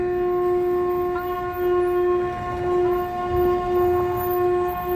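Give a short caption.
A long, twisted shofar blown in one long, unbroken blast held on a single steady note, its loudness wavering a little.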